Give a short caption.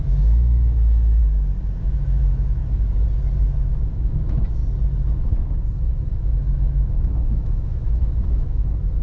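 Low, steady engine and road rumble of a vehicle driving slowly, heard from inside its cabin.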